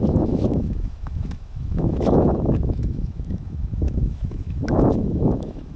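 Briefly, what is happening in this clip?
A tree climber's close, irregular rushing sounds of effort: clothing and hands rubbing and scraping on rough maple bark.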